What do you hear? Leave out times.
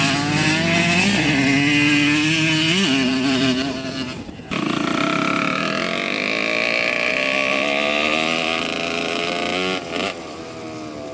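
Dirt bike engines revving, the pitch climbing and falling again and again with the throttle, with two bikes running at once.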